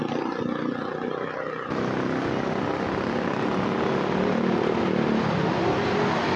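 A motor engine running steadily, a continuous drone, with a brief dropout just after the start.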